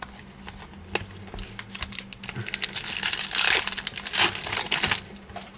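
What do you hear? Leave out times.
Foil wrapper of a trading-card pack being torn open and crinkled by hand.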